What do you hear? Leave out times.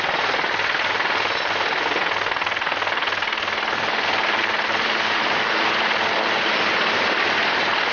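Helicopter flying in close and landing on an offshore platform helideck.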